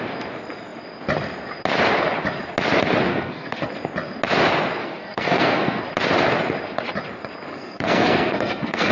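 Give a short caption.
Aerial fireworks shells bursting one after another, a dense series of sharp bangs, many in quick succession, with crackling between them.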